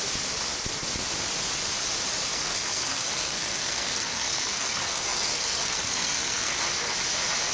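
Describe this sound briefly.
Panasonic robotic MIG welder's arc crackling and hissing steadily through a long weld.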